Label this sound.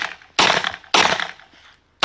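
rifle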